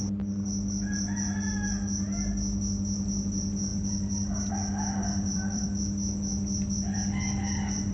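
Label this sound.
cricket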